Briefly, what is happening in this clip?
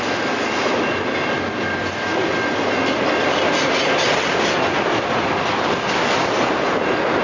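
Double-stack intermodal well cars of a freight train rolling past at speed: a steady rumble of steel wheels running on the rails.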